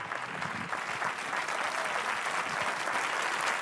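Audience applauding, a dense steady clapping that grows a little louder over the seconds.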